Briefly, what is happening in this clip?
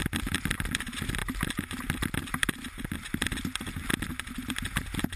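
Mountain bike descending fast on a dirt trail: wind rushing over the onboard camera's microphone and tyres rumbling on the ground, with constant jolts and rattles as the bike goes over rough ground.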